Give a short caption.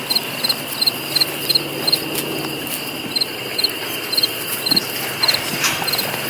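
Crickets chirping.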